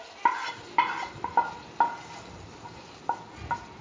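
Metal spoon stirring semiya payasam in a metal pot, knocking against the pot's side in about seven short ringing clinks, most of them in the first two seconds, over a low steady hiss.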